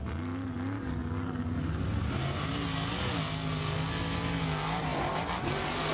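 Mud truck's engine revving hard under load through a mud pit, its pitch rising and falling again and again as the throttle is worked.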